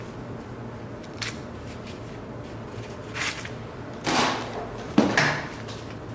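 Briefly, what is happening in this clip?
Handling sounds of fabric being folded and pressed.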